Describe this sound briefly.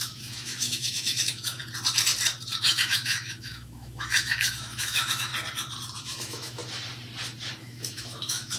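Manual toothbrush scrubbing against teeth in uneven bursts, with a steady low hum underneath.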